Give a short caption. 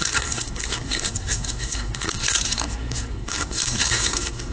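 Trading-card pack wrappers being torn open and crinkled by hand, in three noisy spells.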